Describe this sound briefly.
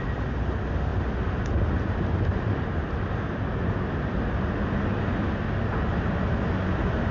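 Steady vehicle noise: an even wash of sound, heaviest in the low range.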